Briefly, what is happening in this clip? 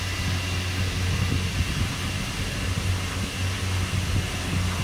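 Gondola lift machinery running steadily.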